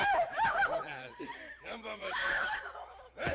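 Laughter from men, in loud bursts.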